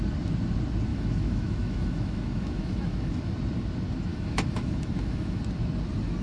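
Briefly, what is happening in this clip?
Boeing 737-800 cabin noise on the landing approach with flaps down: a steady, loud low rumble of the CFM56 engines and airflow.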